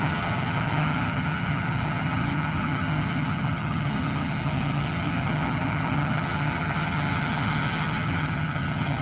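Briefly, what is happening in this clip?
Case IH 2388 combine harvester running steadily while harvesting oilseed rape: a constant drone of engine and threshing machinery with a steady low hum.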